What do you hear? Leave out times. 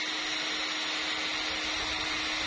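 Electrolux Ergorapido 2in1 Allergy cordless stick vacuum's motor running steadily and smoothly, with no knocking, after its fan section was cleaned.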